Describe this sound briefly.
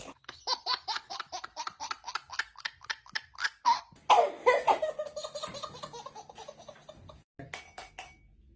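Babies laughing in long runs of quick, rhythmic giggles and belly laughs, a few clips in a row with short breaks between them.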